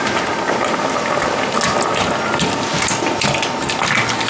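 A silicone spatula stirring chunks of pumpkin and potato in a stainless steel pot, giving a few light, scattered knocks and scrapes against the pot over a faint steady hiss.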